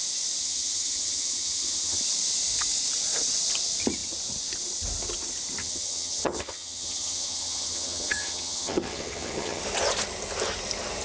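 A man bites and gnaws on a braised pig's head: a few sharp clicks and crunches over a steady high hiss. The hiss cuts off about nine seconds in.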